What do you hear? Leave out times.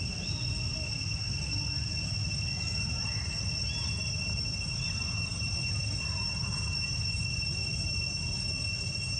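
Insect chorus: a steady, unbroken high-pitched drone.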